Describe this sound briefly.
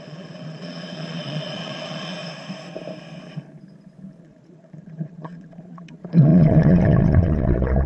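A scuba diver breathing through a regulator underwater.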